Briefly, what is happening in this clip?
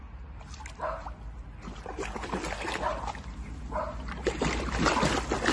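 English cocker spaniel giving short barks and whines while wading in a shallow stream.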